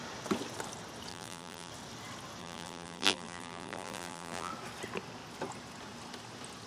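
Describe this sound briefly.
Stale two-year-old gasoline pouring from a lawn mower's fuel tank filler neck into a plastic drain pan, a steady trickling stream.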